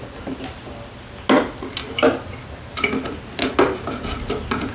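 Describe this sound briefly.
Wire cutters nipping off protruding nail ends on a wooden box.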